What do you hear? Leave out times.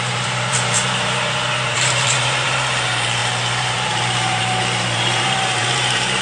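Kubota tractor's diesel engine running steadily under load while it pulls a cultivator through dry soil.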